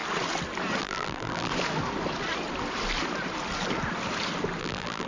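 Seaside beach ambience: wind buffeting the microphone over the wash of shallow Baltic Sea water, with faint distant voices from a crowded beach.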